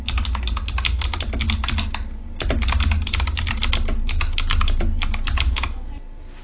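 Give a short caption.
Typing on an MZ60 60% mechanical keyboard fitted with clicky Kailh Box Jade switches: a fast, dense stream of sharp key clicks.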